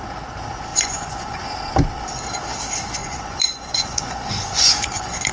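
A few faint, sharp metallic clicks and light scraping of a small steel tire iron working against a motorcycle brake caliper, levering the caliper pistons back into their bores, over a faint steady hum.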